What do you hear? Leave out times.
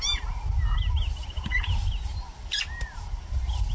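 A mix of wild birds calling and chirping: short repeated notes, a quick rising trill, and a single down-curving whistle.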